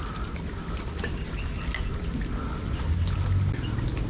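Water running and trickling steadily over a low hum, with a faint high chirp repeating in short runs in the background.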